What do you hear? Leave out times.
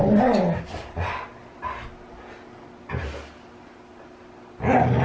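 Siberian huskies vocalizing as they play-wrestle.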